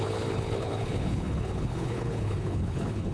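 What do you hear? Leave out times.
Motorcycle engine running under way on the road.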